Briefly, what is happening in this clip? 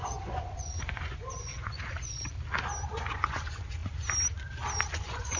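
Puppies scampering and playing over dry leaf litter: rustling footfalls through the leaves, with a run of short high squeaks and small yips.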